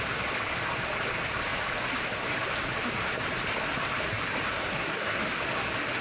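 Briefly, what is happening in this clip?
Water running steadily down a narrow stone garden rill, trickling and babbling over beds of pebbles in the channel.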